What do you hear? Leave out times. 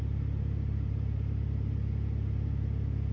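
Aircraft engine noise heard from inside the cabin: a loud, unchanging low drone with a few steady tones above it.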